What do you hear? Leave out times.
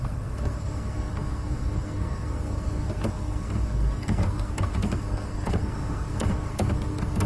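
Computer keyboard being typed on.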